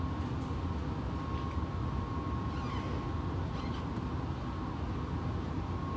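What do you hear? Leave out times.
Fukuoka City Subway 2000-series car standing still at a platform, its onboard equipment giving a steady low hum and rumble. A thin whine near 1 kHz keeps cutting in and out.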